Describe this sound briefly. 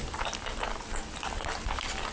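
Close-miked eating: biting into and chewing a chicken shawarma wrap, with sharp crunches and clicks at irregular intervals.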